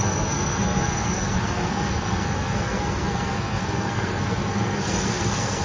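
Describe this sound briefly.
Suburban electric train heard from inside the carriage as it rolls slowly to a stop at a platform: steady low rumble of the car.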